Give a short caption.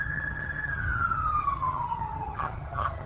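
Emergency-vehicle siren in wail mode.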